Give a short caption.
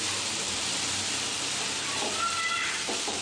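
Chopped onion, capsicum and tomato sizzling in hot oil in a nonstick pan as a wooden spatula stirs them, with a few soft scrapes of the spatula against the pan.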